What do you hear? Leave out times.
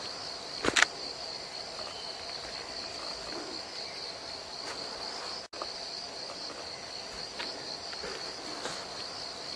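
Steady, high-pitched chorus of insects in tropical forest, with a few short sharp snaps or knocks breaking through.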